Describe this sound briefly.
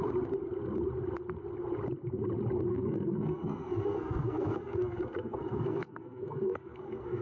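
Muffled underwater sound picked up through a waterproof camera housing: a steady low hum over a rumbling wash, with scattered small clicks.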